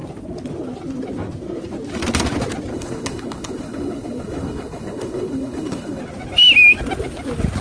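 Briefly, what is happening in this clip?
Tippler pigeons cooing steadily, with bursts of wing-flapping as birds fly in and land on the loft.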